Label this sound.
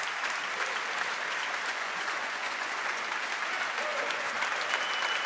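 applause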